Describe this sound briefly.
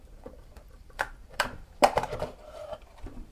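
Metal chassis of a 1935 Philco 54C tube radio being slid out of its wooden cabinet: scattered knocks and scrapes.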